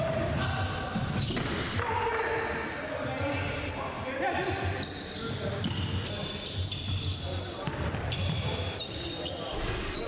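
Live basketball game sound in a gym: a ball bouncing on the hardwood court amid players' voices, all echoing in the large hall.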